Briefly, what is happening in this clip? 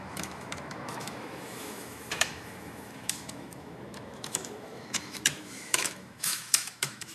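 Irregular sharp plastic clicks and taps from a netbook's plastic case and hinge cover being handled, prodded with a plastic pry tool and pressed into place. The clicks come in small clusters.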